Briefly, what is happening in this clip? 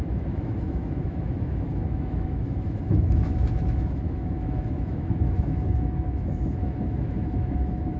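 Steady low rumble of a truck's engine and tyres at motorway speed, heard from inside the cab, with a faint steady whine running through it. A few louder bumps come through now and then.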